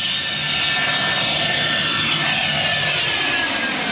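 Twin turbofan engines of a Bombardier Learjet 45 at takeoff power as the jet climbs out overhead: loud jet noise that builds in the first half second. A high whine runs through it and slides steadily down in pitch as the aircraft passes and moves away.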